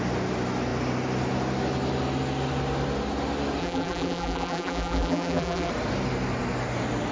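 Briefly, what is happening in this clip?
Lada car engine running at high revs in fourth gear, driving the jacked-up rear axle so a road wheel spins freely in the air.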